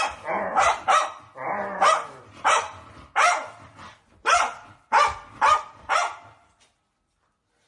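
Shiba Inu barking over and over, about ten sharp barks with a rougher, drawn-out one in between, stopping about six and a half seconds in.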